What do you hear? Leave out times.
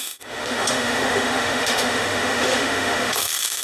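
TIG welding arc buzzing steadily while silicon bronze filler is braze-welded onto a cast iron casting.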